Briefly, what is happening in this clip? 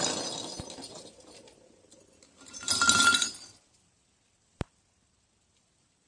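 Plastic lattice toy balls with bells inside clattering and jingling as a lovebird rummages and tosses them about in a bowl. This comes as about eight short bursts, each with a bright bell ring running through the rattle.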